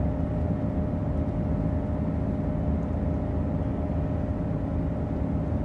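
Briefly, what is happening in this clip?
Volvo Citybus double-decker running at a steady pace, heard from inside the passenger saloon: a low engine drone with a steady whine above it.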